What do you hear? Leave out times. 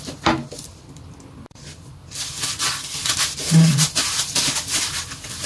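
Gloved hand squishing and working soft bread dough in a stainless steel bowl, with plastic-glove rustle and a few sharp knocks against the bowl. The risen yeast dough is being punched down to let out its gas.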